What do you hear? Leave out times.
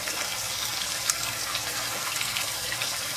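Water running in an aquarium: a steady trickling and bubbling with fine crackles, over a low steady hum.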